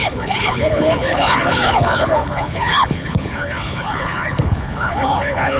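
Many voices of players and sideline spectators calling and shouting over one another, with a single sharp knock a little past halfway that is the loudest sound.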